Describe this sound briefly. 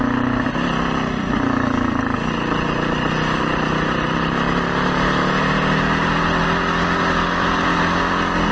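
Trail motorcycle engine running under way, its note rising and falling over and over as the throttle is opened and closed and the gears are changed.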